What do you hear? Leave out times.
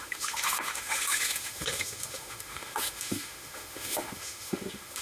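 Kitchen food preparation.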